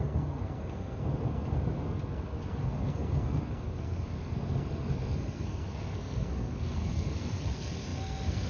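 N700A Shinkansen trainset pulling into the platform, a steady deep rumble of wheels and rushing air as its cars pass close by, with more hiss near the end.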